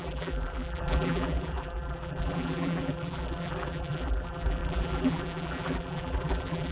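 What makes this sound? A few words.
engine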